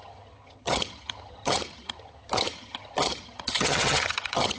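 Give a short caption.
Single gunshots.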